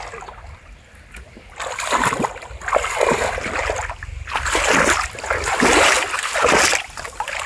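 Splashing in shallow pond water as a person wades through it: quiet at first, then a run of splashes about one a second from about one and a half seconds in, ending shortly before the end.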